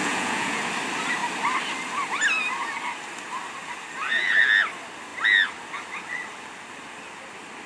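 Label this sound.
surf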